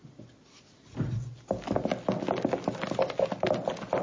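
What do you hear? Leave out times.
Wooden stick stirring thick slime in a glass bowl: rapid clicks and knocks of the stick working the mixture against the glass. It comes in long bouts.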